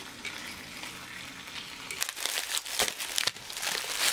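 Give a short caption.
Ham sizzling in hot olive oil in a small square frying pan.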